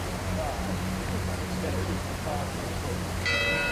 Piazza San Pietro - The evening at Piazza San Pietro
A nearby fountain and bells of San Pietro at Piazza San Pietro during a warm summertime evening.
Province of Rome, Vatican City, 2 July 2009